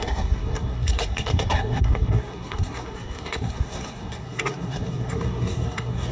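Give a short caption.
Hard plastic clicks, taps and knocks as the halves of a DeWalt DCE100 cordless blower's handle housing are handled and fitted back together.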